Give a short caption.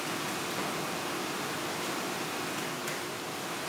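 Steady rushing background noise of a factory workroom, even and unbroken, with a faint low hum under it.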